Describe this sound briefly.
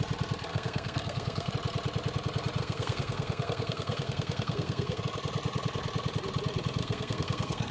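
A small engine running steadily with a fast, even chugging beat.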